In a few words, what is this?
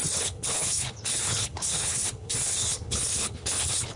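spray can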